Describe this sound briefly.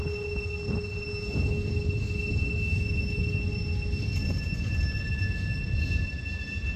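Freight train boxcars rolling past with a steady low rumble and occasional knocks, over which the wheels give several steady high-pitched squeals.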